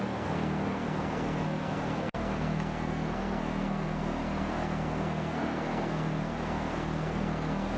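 Robotic sand-milling cell running: a loud, steady machine noise with a low hum. It breaks off for an instant about two seconds in and stops abruptly near the end.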